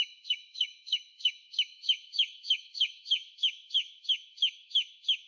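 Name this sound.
chick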